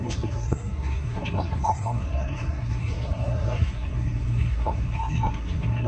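Hens clucking with short calls and a longer wavering call about two and a half seconds in, over a steady low rumble. A sharp knock about one and a half seconds in.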